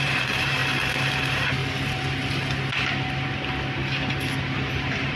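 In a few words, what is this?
arc welding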